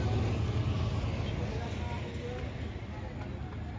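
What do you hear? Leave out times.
A motor vehicle passing on a nearby road.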